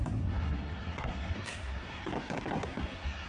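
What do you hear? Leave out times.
Aerial fireworks bursting: a run of sharp bangs and pops.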